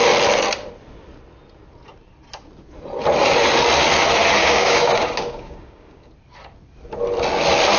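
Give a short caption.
Carriage of a Singer punch-card knitting machine being pushed across the needle bed to knit fair isle rows.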